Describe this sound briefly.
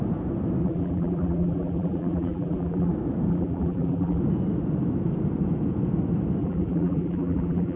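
Jet airliner cabin noise in flight: the engines and rushing air make a steady, low-pitched drone that stays even throughout.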